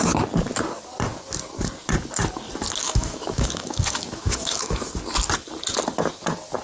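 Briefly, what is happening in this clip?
Close-up chewing and smacking of a person eating rice and dum aloo by hand: many short, irregular wet clicks, now and then louder, mixed with fingers working the rice on a steel plate.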